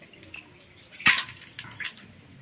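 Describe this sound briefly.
Pieces of fish being washed by hand in a steel bowl of water and dropped into a steel colander: light splashes and drips with scattered clicks and clinks of metal.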